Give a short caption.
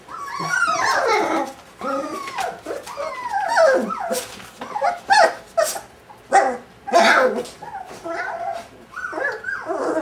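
A litter of five-week-old Brittany puppies whining and yelping almost without pause, in short calls that slide down in pitch.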